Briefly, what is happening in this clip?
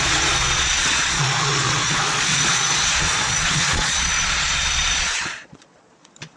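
DeWalt corded jigsaw cutting through OSB sheet, running steadily.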